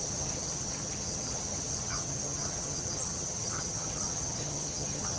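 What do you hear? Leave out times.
Steady, high-pitched chorus of autumn crickets.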